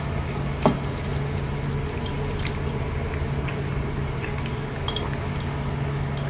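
Cats eating wet food from bowls: soft, wet chewing and licking with small scattered clicks. Two sharper knocks against the bowl come about a second in and about five seconds in. A faint steady low hum sits underneath.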